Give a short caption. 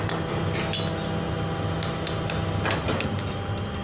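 Hand hammer striking cast metal motorcycle brake shoe castings held against a block, knocking off the casting scrap: irregular sharp metallic clinks and knocks with brief ringing, over a steady low machine hum.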